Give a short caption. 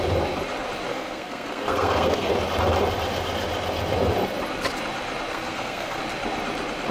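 Milling machine running.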